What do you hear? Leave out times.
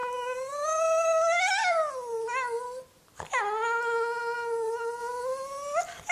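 Jack Russell terrier howling in three long, drawn-out, wavering calls, each rising in pitch before it breaks off.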